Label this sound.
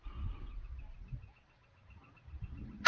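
camera shutter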